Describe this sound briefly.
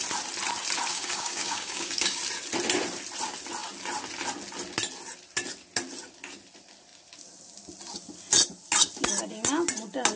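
Eggs frying in hot oil in a small stainless steel kadai, sizzling steadily, while a steel spoon scrambles them.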